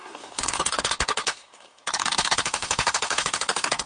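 A power impact tool hammering rapidly, about 18 blows a second, in two bursts: a short one of about a second, then a longer one of about two seconds.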